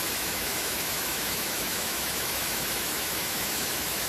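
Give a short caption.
Waterfall falling into a rock pool: a steady, even rush of water.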